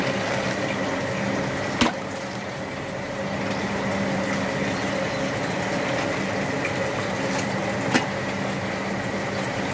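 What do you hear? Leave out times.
Steady hum of a water pump with water running and trickling, as from a fish tank's filtration.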